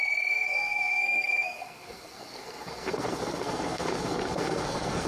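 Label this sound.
golf cart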